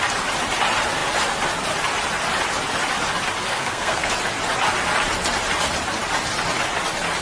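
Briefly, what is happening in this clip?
Heavy rain falling steadily on a wet surface: a dense, even hiss with many small drop splashes.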